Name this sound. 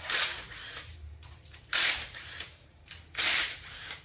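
power tool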